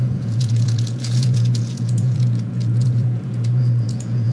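Plastic wrapper of a trading-card pack crinkling and tearing as hands open it, a run of small irregular crackles, over a steady low hum.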